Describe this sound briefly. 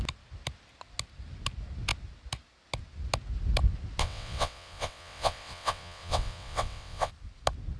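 Stone pestle pounding in a stone mortar.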